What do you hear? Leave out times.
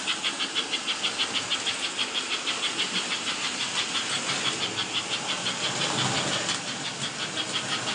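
American Flyer S-gauge model steam locomotive running around the layout, its chuffing sound unit going in a fast, even rhythm of hissing puffs over the running noise of the wheels and motor on the tinplate track.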